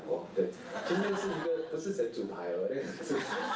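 A man talking into a microphone, with chuckling.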